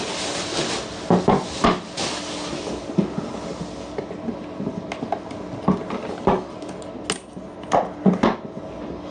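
Bubble wrap rustling and crinkling as a wooden gauge-block case is unwrapped, then a series of sharp clicks and knocks as the case is handled, its metal catches snapped open and the lid lifted.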